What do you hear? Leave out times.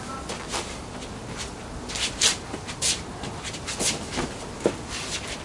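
Irregular scuffs and shuffles of trainers on stone patio paving, with rustling clothing, as a man steps and pivots through practice strikes with a short bat.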